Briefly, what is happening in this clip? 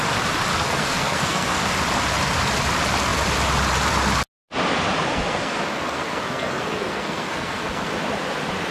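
Mountain stream cascading over rocks.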